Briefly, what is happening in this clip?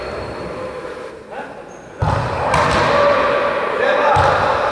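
A futsal ball being kicked and bouncing on a wooden sports-hall floor, echoing in the hall, with players shouting.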